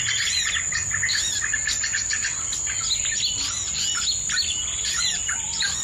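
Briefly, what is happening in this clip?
Many small songbirds chirping and twittering rapidly in a dense, overlapping chorus, over a steady high-pitched whine.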